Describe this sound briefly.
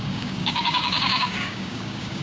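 Goats bleating on and off: about eight separate quavering bleats.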